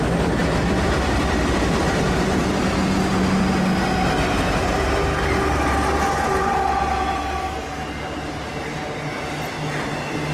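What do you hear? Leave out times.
Diesel locomotives of a long intermodal freight train working past, a loud steady engine rumble.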